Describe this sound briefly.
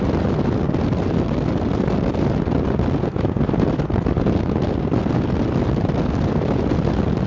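Wind rushing and buffeting over the microphone from a moving car, over steady road noise.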